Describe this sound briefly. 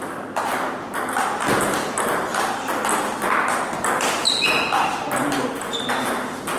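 Table tennis rally: the ball clicks off bats and table in quick, irregular succession, with more clicks from play at a neighbouring table mixed in. One of the bats is faced with Sauer & Tröger Schmerz OX long-pimple rubber on a RED+BLACK Kazak C blade.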